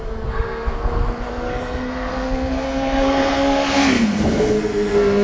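A motor vehicle's engine hum, creeping up slightly in pitch, then dropping sharply about three and a half seconds in as a brief rush of noise swells, as when a vehicle passes, and holding steady at the lower pitch.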